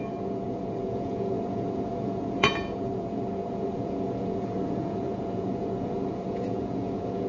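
Steady hum of kitchen ventilation machinery. A single short, ringing clink sounds about two seconds in.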